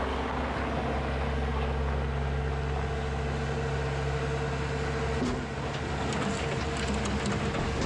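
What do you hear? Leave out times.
Diesel engines of heavy construction equipment running steadily, the engine note shifting now and then.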